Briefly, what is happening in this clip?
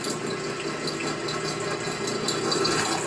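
Drill press motor running steadily, with four short louder bursts as the bit cuts through the thin sheet metal of a truck oil filter.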